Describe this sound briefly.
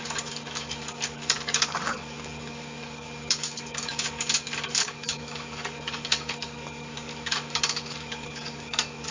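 Steel wrenches and bolts clinking and clicking irregularly against steel as the runway of a four-post car lift is bolted to its crossmember.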